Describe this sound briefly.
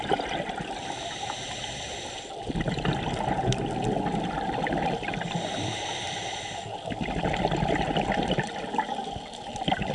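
Scuba diver's regulator breathing, heard underwater.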